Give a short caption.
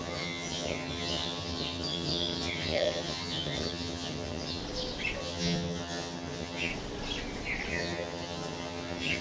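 Pet budgerigars chirping in their cage, with many short, high chirps scattered throughout.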